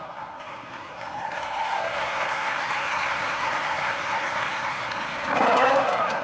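Audience applauding, swelling briefly about five and a half seconds in and then fading.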